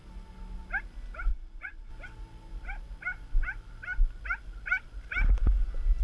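Cocker spaniel yelping over and over in the hedge cover: about eleven short, sharp yelps, two or three a second. Near the end they stop and a few heavy low thuds follow.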